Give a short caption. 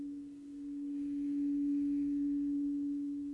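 A sustained pure low tone for meditation.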